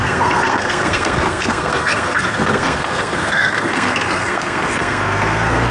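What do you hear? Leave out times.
Open safari vehicle driving along a sandy dirt track.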